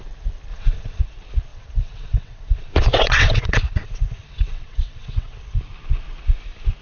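Footsteps on a dirt walking track, heard as a steady rhythm of low thuds, about two to three a second, through a GoPro worn by the walker. About three seconds in, a loud burst of noise lasts about a second.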